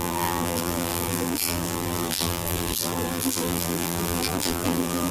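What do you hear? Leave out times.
Locking pliers and a bent metal rod clinking against the jaws of a cast-iron bench vise as the rod is set in place: about six sharp metal clicks.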